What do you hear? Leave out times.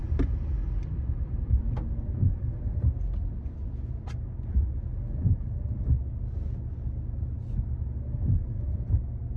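Car driving along a road.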